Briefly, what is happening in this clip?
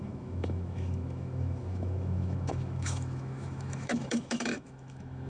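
A steady low hum.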